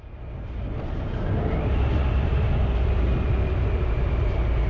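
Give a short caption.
Motorcycle engine heard from the bike while riding, with a heavy low rumble of wind and road noise.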